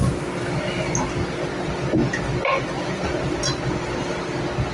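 A few faint, irregularly spaced knocks and clicks of cookware being handled in a kitchen.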